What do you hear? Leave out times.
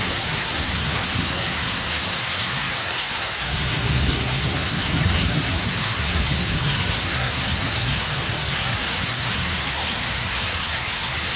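Heavy rain falling steadily, with two long rolls of thunder.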